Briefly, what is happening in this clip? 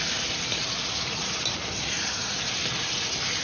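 Chunks of meat sizzling and frying in oil in a pan as they are stirred with a wooden spatula.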